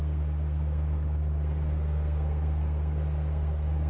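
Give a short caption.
Boat engine running steadily at cruising speed, a loud unchanging low drone, with water rushing and splashing along the hull.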